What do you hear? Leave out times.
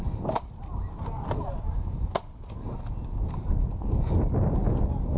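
Heavy rumbling, jostling noise of a moving camera during a Nerf foam-blaster game, broken by about five sharp clicks scattered through it.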